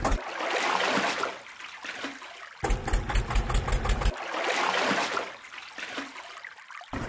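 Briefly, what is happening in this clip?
Tractor engine chugging in short stretches of rapid, even beats, alternating with water splashing and sloshing.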